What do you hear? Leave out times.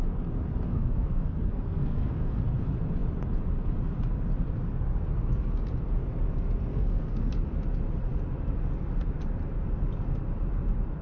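Car driving, a steady low road-and-engine rumble with no change in pace.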